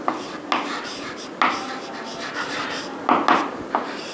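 Chalk writing on a chalkboard: a handful of sharp taps as the chalk strikes the board, two close together a little past three seconds in, with faint scratching strokes between.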